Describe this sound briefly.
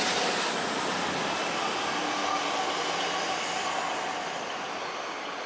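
Class 185 diesel multiple unit passing and drawing away.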